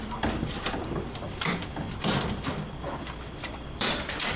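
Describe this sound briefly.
Knocks, clicks and rattles of someone handling gear and a door in a dark room.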